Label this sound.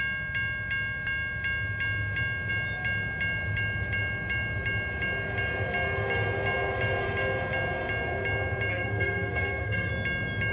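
crossing bell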